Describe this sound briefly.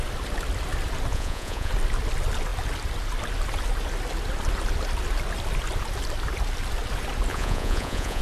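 Steady rushing water, like a flowing stream, running on without change.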